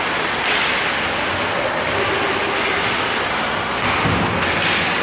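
Steady background din of a large hall, with a few sharp knocks and a heavier low thud about four and a half seconds in.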